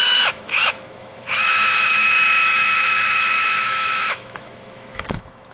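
Vanderbilt 21V cordless impact wrench running free with no socket or load: a steady high electric-motor whine with no hammering. It is released after about a second, blipped briefly, then run again for about three seconds at a slightly lower pitch. A short knock follows near the end.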